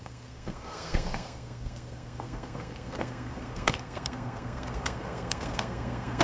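Handheld camera handling noise: scattered clicks and a short rustle about half a second in, over a steady low hum.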